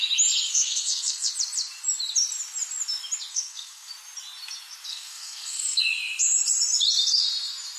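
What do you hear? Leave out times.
Birds chirping in fast trills of high repeated notes, coming in bursts with quieter gaps between them.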